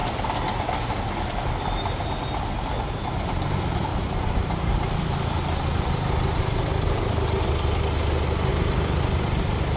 Greycoat Place - Military Horses
This is what I love about London. An impromptu recording as I was not expecting military horses being brought along Greycoat Place. For every mounted horse here were two or three unmounted horses and the traffic behind very much behaving itself!